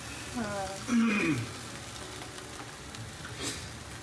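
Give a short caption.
Paratha frying on a flat tawa griddle over a gas flame: a steady low sizzle.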